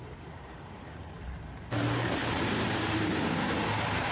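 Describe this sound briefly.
OO gauge model train, a diesel locomotive hauling coaches, running along the track with a steady motor hum and wheel rumble.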